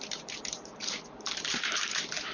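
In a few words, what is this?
foil wrapper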